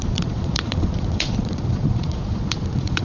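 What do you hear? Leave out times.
Wood fire crackling with scattered sharp pops, over a low steady outdoor rumble.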